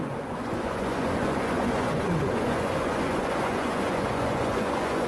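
Steady rushing noise of a mountain stream.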